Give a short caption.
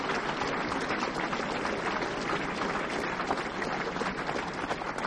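A large audience applauding.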